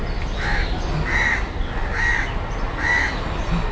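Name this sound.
crow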